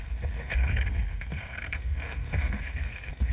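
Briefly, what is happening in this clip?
Formula car being pushed by hand: low rumble of the rolling car and wind on the onboard microphone.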